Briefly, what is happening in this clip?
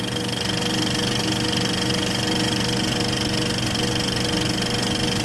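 A steady machine hum, as from a small motor running evenly, holding several fixed tones at once.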